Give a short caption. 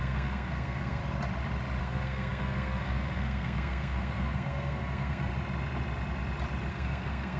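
Komatsu PC38 mini excavator's diesel engine running steadily under load as its hydraulics work the arm and bucket in a gravel pile, with a handful of short knocks and clanks from the bucket and gravel.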